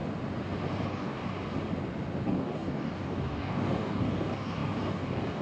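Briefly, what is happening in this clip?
A car driving along a paved road: a steady rumble of tyre and road noise, with wind on the microphone.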